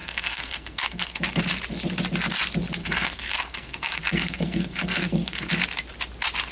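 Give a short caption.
A 6x6x6 Rubik's cube being turned by hand: irregular sharp plastic clicks and rattles of the layers rotating, as the last corners are worked into place.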